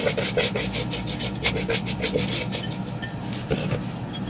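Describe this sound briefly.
Hands working potting mix with perlite and moss inside a glass jar.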